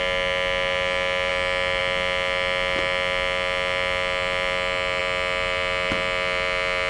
blood pressure meter for long term ECG
the city, the country & me: march 17, 2011
Berlin, Germany, March 2011